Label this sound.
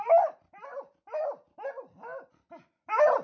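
dog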